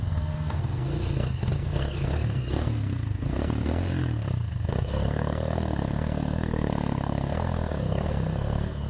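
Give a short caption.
Dirt bike engines running: a close one keeps up a steady low drone while another is ridden through deep mud ahead, its engine revving, with some clattering.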